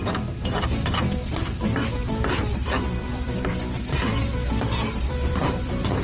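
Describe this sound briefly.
Corned beef and egg frying and sizzling in a pan while being stirred, with many quick scrapes and clicks of the utensil against the pan.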